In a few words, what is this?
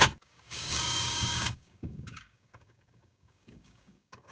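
cordless drill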